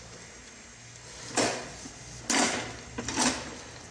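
Three sharp clunks of hard plastic, roughly a second apart, from the SNOO bassinet's opened plastic base as it is handled, with a few faint clicks between them.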